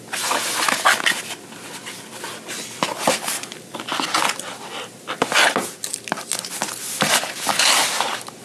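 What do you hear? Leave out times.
Small cardboard box being handled and cut open with a knife: irregular scraping, tearing and rustling of cardboard.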